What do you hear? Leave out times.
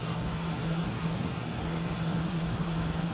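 Steady low machine hum with an even hiss underneath, unchanging throughout.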